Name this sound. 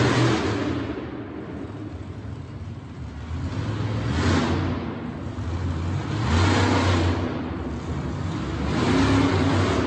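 monster truck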